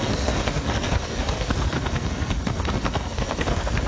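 Bell 212 helicopter in flight, heard from on board: loud, steady rotor and turbine noise.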